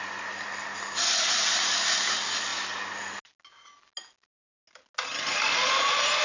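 Electric hand mixer whipping egg whites. The motor runs steadily, cuts off just under three and a half seconds in, and starts again about two seconds later with a whine that rises in pitch as it speeds up.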